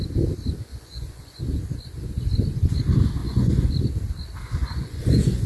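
An insect, cricket-like, chirping in a steady, even rhythm of about two high chirps a second, over the low rumble of wind on the microphone.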